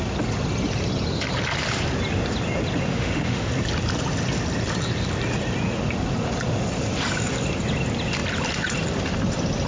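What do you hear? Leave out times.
Steady low rumble on the deck of a bass boat out on the water.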